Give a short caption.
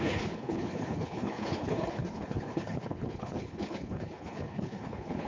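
A moving passenger train heard from on board: steady running noise with rail clatter from the wheels.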